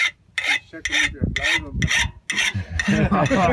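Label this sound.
hand file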